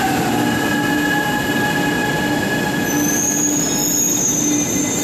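Chennai Metro electric train moving past along the platform: a steady whine from its motors, with a high wheel squeal coming in about three seconds in.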